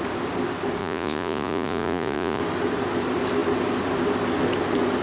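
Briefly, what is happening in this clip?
Steady low background hum with a few faint, scattered ticks.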